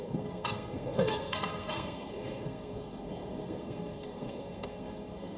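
A handful of light clinks and knocks come close together about a second in, and two fainter ticks follow later. They come from an actor moving about a stage set with tableware.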